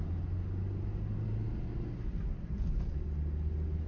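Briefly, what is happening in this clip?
Low, steady rumble of a car on the move, with road and engine noise.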